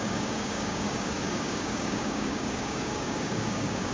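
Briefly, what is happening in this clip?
Krantz stenter frame running in production: a loud, steady rushing noise from the machine and its drying chambers, with no rhythm or separate knocks.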